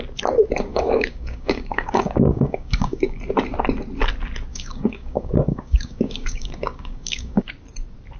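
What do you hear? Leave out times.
Close-miked biting and chewing of a Baskin-Robbins ice jeolpyeon, a frozen rice cake filled with red-bean ice cream: a dense, irregular run of quick mouth clicks and crackles.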